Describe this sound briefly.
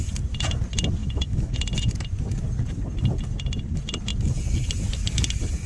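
Mountain bike rolling over a rough dirt singletrack, its chain and frame rattling in quick irregular clicks, with wind rumbling on the handlebar camera's microphone.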